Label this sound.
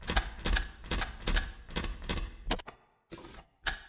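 mechanism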